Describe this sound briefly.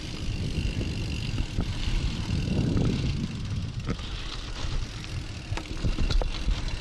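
Mountain bike rolling fast over a dirt singletrack: the tyres give a continuous low rumble and hiss, and the bike rattles and knocks sharply over bumps and ruts.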